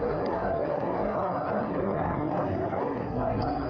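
Chatter of many people in a gymnasium, with thuds of footwork on the wooden floor during a foil fencing bout. Near the end there is a thump and a thin high tone comes on.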